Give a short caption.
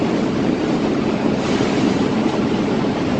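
Steady rushing of a commercial kitchen exhaust hood fan.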